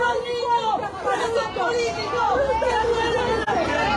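Several people's voices talking and shouting over one another, no single phrase clear.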